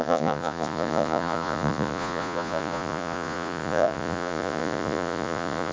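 Steady hum of an idling engine, with people's voices and a few sharp clicks in the first second and a half and a brief voice again about four seconds in.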